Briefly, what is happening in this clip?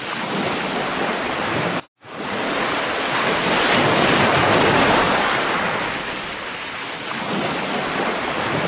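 Ocean surf breaking on a sandy beach.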